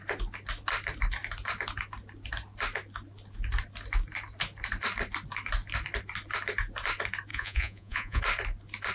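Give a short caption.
Steady fast typing on a Feker Alice 80 ergonomic mechanical keyboard: a dense run of key clicks and clacks from hot-swap switches, with a few short pauses.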